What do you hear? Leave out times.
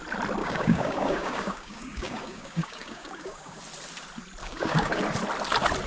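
Fast river water rushing and splashing around kayaks being waded through a shallow, snag-filled channel.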